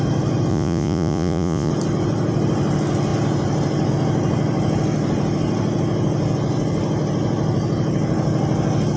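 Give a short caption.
Steady low mechanical hum.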